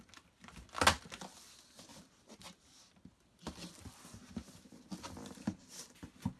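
Cardboard shipping box being opened: scissors working along the top seam, a loud sharp crack about half a second in, then the cardboard flaps being pulled open and folded back with rustling and light knocks.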